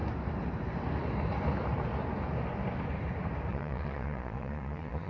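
Wind buffeting the microphone: a steady low rumble that fades slightly toward the end.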